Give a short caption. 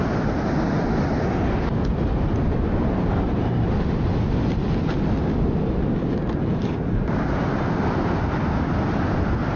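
Rough ocean surf breaking and washing up the beach, with wind buffeting the microphone, as a loud, steady rush of noise.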